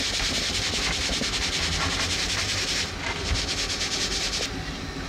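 Mullet being scaled: a scraper dragged quickly over the fish's skin makes a rapid, even rasping that stops near the end.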